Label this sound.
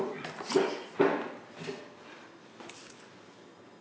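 woman, knife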